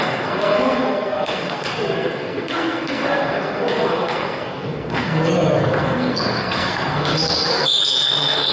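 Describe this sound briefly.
Table tennis play: the ball clicking off the paddles and bouncing on the table in quick runs of sharp clicks, with indistinct voices talking in the background.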